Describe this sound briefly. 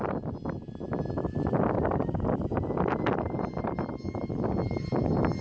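High-pitched whine of an electric RC plane's motor and propeller on a 4S battery flying overhead.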